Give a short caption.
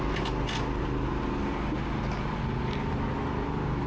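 A car being driven: steady engine hum and road noise.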